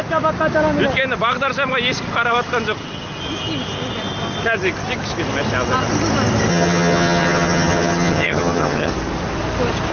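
City road traffic: a vehicle engine's low rumble grows louder from about six seconds in, as a vehicle passes close, over a steady traffic hum.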